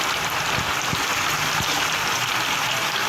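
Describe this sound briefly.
Slices of goroho banana deep-frying in a wok of hot oil: a steady sizzle with small crackles.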